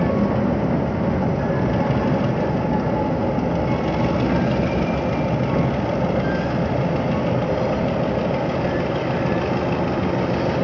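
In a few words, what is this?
train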